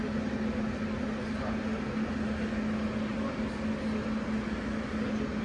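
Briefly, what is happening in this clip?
Inside a Siemens Inspiro metro car standing at a platform: the train's onboard equipment gives a steady, even hum.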